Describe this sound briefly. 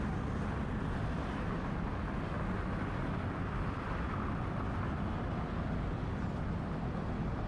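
Steady city road-traffic noise from motor vehicles.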